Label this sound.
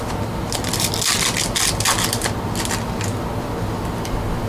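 foil wrapper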